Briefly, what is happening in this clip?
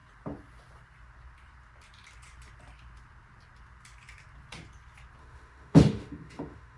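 Scuba regulator parts being handled.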